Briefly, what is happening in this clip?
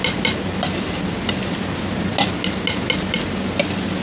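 Palette knife mixing and spreading thick wet paint: clusters of sharp, sticky clicks and light scrapes as the blade presses into and lifts off the paint, with short pauses between strokes.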